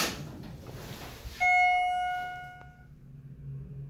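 A sharp knock, then about one and a half seconds in a single ding from the 1995 Schindler hydraulic elevator's chime, ringing out and fading over about a second.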